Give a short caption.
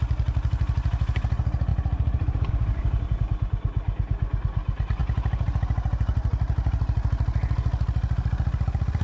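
Motorcycle engine running with an even, rapid low beat.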